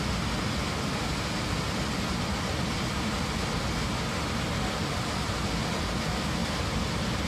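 Loud, steady rushing roar of air and jet engine noise inside the cabin of an Airbus A321 in flight after an explosion blew a hole in its fuselage and depressurised the cabin.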